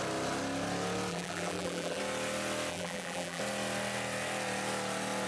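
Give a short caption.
A 1993 Ford pickup's engine running hard at full throttle under the heavy load of a pulling sled, loud and steady.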